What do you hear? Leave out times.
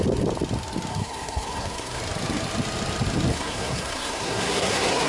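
Subaru Legacy 2.0GT's EJ20 turbocharged flat-four boxer engine running, heard from the open engine bay. It idles with an uneven, lumpy beat.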